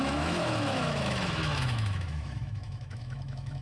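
Glastron runabout's sterndrive engine revved on its trailer out of the water: the revs rise and fall twice, then drop back to a steady idle about two and a half seconds in.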